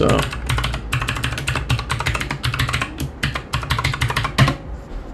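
Typing on a computer keyboard: a quick, uneven run of keystrokes, a password entered at a terminal prompt. It stops about four and a half seconds in.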